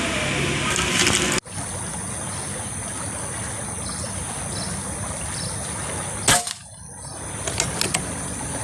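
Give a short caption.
Air rifle firing 4.52 mm slugs.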